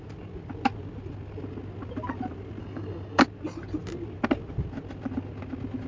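Scattered plastic clicks and knocks from a Honda CB150R headlight housing being handled and its rear cover opened, the sharpest knock about three seconds in.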